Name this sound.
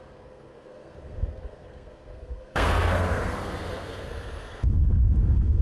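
traffic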